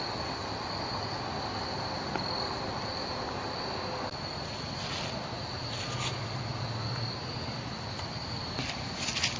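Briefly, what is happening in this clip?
A chorus of insects calling, a steady high trill that never lets up.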